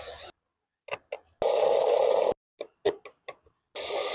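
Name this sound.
electric screwdriver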